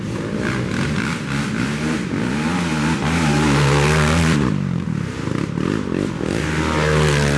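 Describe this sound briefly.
Racing ATV engines revving up and down as quads ride past, several engine notes overlapping.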